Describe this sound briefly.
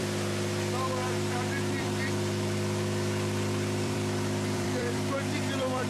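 Gasoline car engine converted to run on biogas, driving a 20 kW generator through a belt drive.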